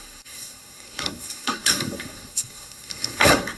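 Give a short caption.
A handful of short knocks and clicks as an angle grinder is handled on a wooden workbench and its metal gear head is pried away from the motor housing with a flat tool.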